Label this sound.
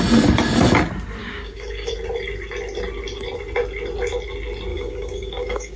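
toy washing machine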